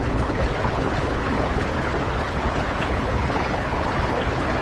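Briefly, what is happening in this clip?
Water trickling and splashing steadily, an even wash of small drips and ticks.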